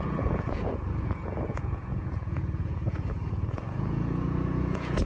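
Moped engine running with rushing air while riding, a steady low rumble. Near the end, one sharp loud knock, after which the sound briefly drops away.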